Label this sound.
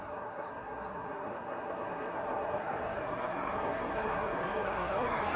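diesel locomotive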